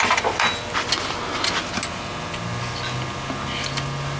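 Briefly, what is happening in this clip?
A few light metallic clicks and clinks as a steel pin on a chain is worked at a cannon carriage's trunnion cap.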